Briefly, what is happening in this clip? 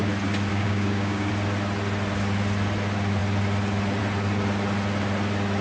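Steady low electrical hum from running mains-powered equipment, with a few faint ticks.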